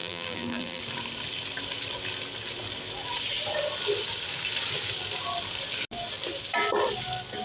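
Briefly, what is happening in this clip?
Raw chicken pieces frying in oil in a pot, a low steady sizzle. A wooden spatula stirs them.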